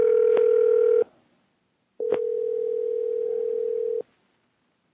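Ringback tone of an outgoing VoIP phone call, ringing while the call connects. There are two steady tones, the first about a second and a half long and the second about two seconds long, with a short pause between them.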